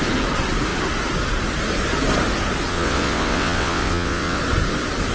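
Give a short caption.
Small sea waves breaking and washing up the shoreline in a steady surf, with wind rumbling on the microphone.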